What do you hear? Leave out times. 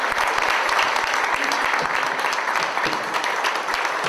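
A large audience applauding.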